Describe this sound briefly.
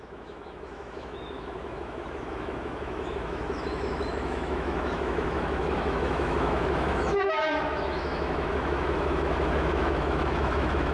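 Class 37 diesel locomotive with its English Electric engine hauling a rake of coaches toward the listener, engine and wheels on the rails growing steadily louder.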